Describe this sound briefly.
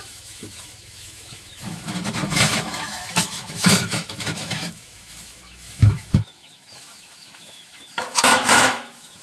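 Chickens clucking.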